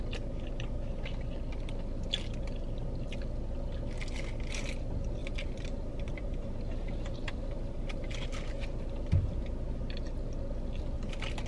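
Close-up chewing and biting of a Hungry Jack's Chicken Royale burger, with wet, crunchy mouth sounds over a steady low hum. A soft thump comes about nine and a half seconds in, and the paper wrapper crinkles near the end.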